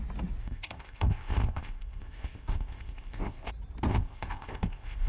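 Car stereo wiring plugs being unplugged while the metal head unit and its bracket are handled in the dashboard: scattered light clicks and knocks, with two louder knocks about one and a half and four seconds in. A bird chirps faintly near the end.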